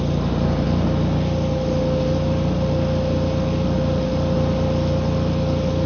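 Miller Bobcat engine-driven welder-generator running at a steady speed, a constant engine drone with a steady tone over it.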